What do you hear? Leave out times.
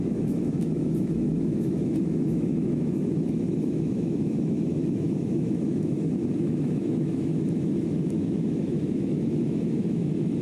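Steady cabin noise inside an Airbus A320-200 climbing after takeoff: the engines and rushing air make an even, low-pitched rumble that holds constant.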